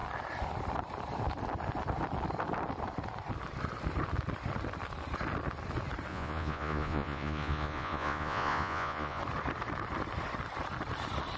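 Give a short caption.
Steady rush of wind over the microphone of a handlebar-mounted phone on a road bike riding at speed, with tyre and road noise from the tarmac underneath.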